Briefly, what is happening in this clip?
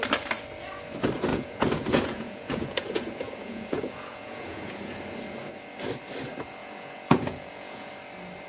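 Irregular plastic clicks and knocks from a Toshiba RT-SX26 radio cassette recorder being handled and plugged in, with a faint steady tone underneath.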